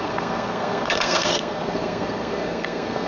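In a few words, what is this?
camera shutter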